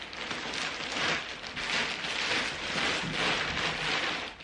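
Thin clear plastic bag crinkling and rustling continuously, in uneven swells, as it is pulled off a large plush pillow.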